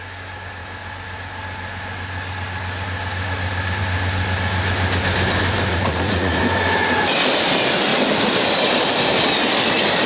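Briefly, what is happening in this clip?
A passenger train hauled by an EP07 electric locomotive approaches and passes at speed.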